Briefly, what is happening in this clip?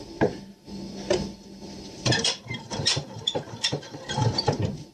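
Scattered light clicks and knocks of brass trumpet parts being handled and set down on a workbench, with a shop cloth handled and spread out.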